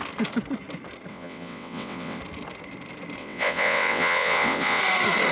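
Red plastic shopping cart rolling over asphalt with its wheels rattling; about three seconds in, a sudden loud grinding scrape with a steady squeal for about two seconds, then it cuts off. It is a wheel seizing and dragging, which the riders take for the cart's anti-theft wheel lock engaging once it is taken too far from the store.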